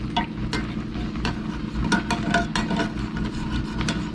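A plastic spoon stirring coffee in an enamel mug: irregular scraping and light clinks of the spoon against the mug's sides and bottom.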